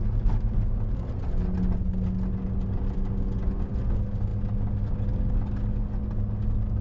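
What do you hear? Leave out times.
Subaru Sambar kei truck's engine and road noise heard from inside the cab while driving.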